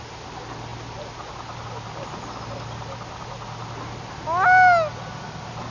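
A black-throated loon gives one short call about four and a half seconds in. The note rises, then falls, in a rough wavering voice that carries over the open water.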